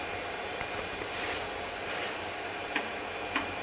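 3.5-inch floppy drive during a ScanDisk surface scan: the read head steps from track to track with sharp clicks, three of them in the last second and a half. Two short hissing bursts come in the middle, over a faint steady hum.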